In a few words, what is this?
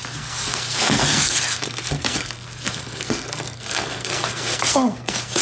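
plastic bag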